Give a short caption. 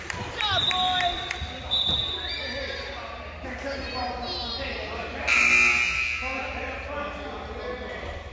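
Basketball game in a gym: the ball bouncing on the hardwood court amid players' and spectators' voices in the echoing hall.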